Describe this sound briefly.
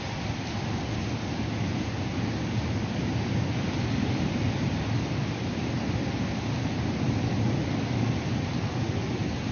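Heavy rain falling steadily in a thunderstorm, a dense, even hiss.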